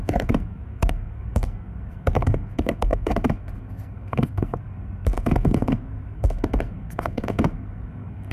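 Computer keyboard typing: quick runs of keystrokes in irregular bursts with short pauses between them, as a chat message is typed.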